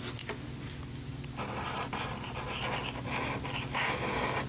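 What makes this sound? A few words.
paint pen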